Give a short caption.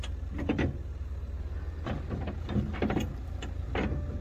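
Forklift engine running with a steady low rumble, with bursts of clanking and rattling as it drives up.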